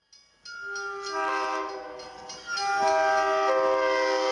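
Commuter train's multi-chime air horn sounding two long blasts, the second louder and held past the end, with several steady notes together.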